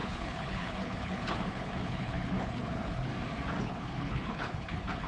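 Passenger coaches of a steam-hauled train rolling past on the rails as it arrives at the station: a steady rumble, with a few short, higher squeaks in the second half.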